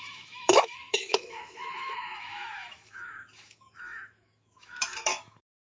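A metal spatula knocks and scrapes against a metal kadai while stirring shredded cabbage, with a rooster crowing in the background. The sound cuts off about five seconds in.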